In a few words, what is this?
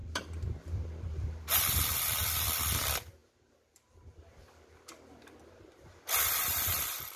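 electric ratchet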